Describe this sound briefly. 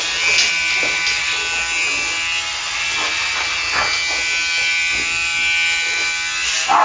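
A small electric nail grinder runs steadily with a constant whine as it files a French Bulldog's nails.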